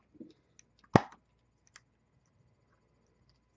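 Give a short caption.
Scattered small clicks and knocks of a laptop hard drive and its plastic connector being handled and worked loose.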